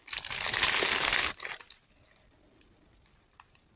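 Strips of small plastic bags of diamond-painting drills crinkling as they are handled, for about the first second and a half, then quiet apart from a few faint ticks.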